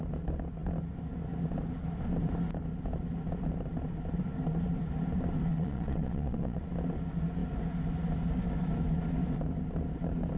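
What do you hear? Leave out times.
Steady wind buffeting and road rumble on a bicycle-mounted action camera moving at speed, with small rattles and clicks throughout.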